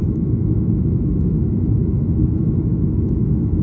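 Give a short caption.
Steady, loud rumble of a Southwest Boeing 737's jet engines and rushing air heard inside the passenger cabin as the plane climbs out after takeoff.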